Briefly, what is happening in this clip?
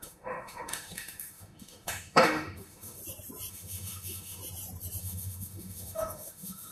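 An oil pastel scratching across drawing paper in quick, short strokes.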